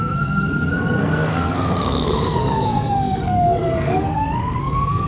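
A siren wailing slowly: a held tone that falls over about two and a half seconds, then climbs back and holds. Underneath, motorcycle engines run steadily as the group rides.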